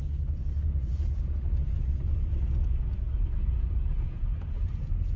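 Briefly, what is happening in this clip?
A steady low rumble with faint scattered ticks above it.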